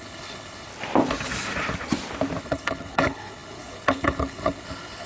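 Camera handling noise as the camera is moved: a run of irregular knocks and clicks with a brief rustle, starting about a second in and stopping about a second before the end.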